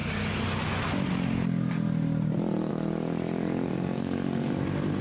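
Motorcycle engines on the road. A passing rush of engine noise is followed, from about a second in, by an engine running steadily close by.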